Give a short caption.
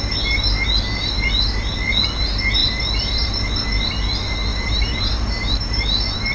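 Nature ambience of many small birds chirping rapidly and insects trilling steadily, over a low hum.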